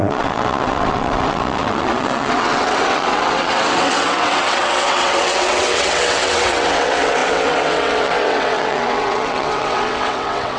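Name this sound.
race car engine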